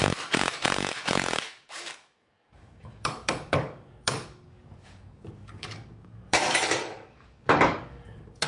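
Ratchet wrench clicking rapidly as a bolt is backed out of the tiller's transmission housing, followed by a series of separate sharp metal knocks and clatters as the bolt and parts are handled.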